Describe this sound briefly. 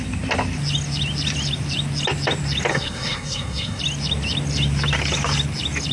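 Bamboo poles knocking together a few times as they are laid across a roof frame, with a quick run of high, repeated chirping behind for much of the time over a steady low background hum.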